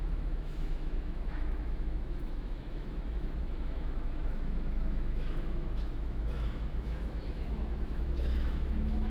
Jianguo Rd., Central Dist., Taichung City - Walking in the underpass
Walking in the underpass, Traffic Sound, Air conditioning noise
Taichung City, Taiwan, 6 September 2016